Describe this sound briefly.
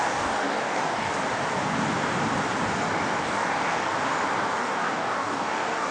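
Steady rushing noise of a thunderstorm's strong wind over a city.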